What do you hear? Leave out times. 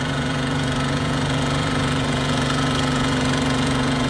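Single-cylinder diesel engines of two-wheel walking tractors running steadily under load while hauling loaded rice trailers through deep mud. The engine note and loudness change abruptly a few times as the sound jumps from one tractor to another.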